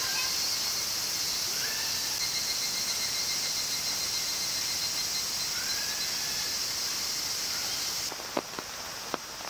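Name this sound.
rain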